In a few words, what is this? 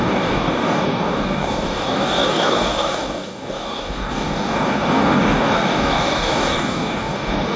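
snow carving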